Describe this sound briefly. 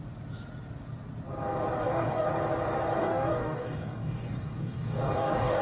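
Norfolk Southern diesel freight locomotive's multi-note air horn sounding a string of long and short blasts as the train approaches, with a deep engine rumble as the locomotives pass.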